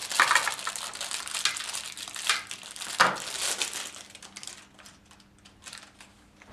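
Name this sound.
packaging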